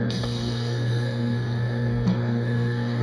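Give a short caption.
Steady low hum of a student-built conveyor machine running.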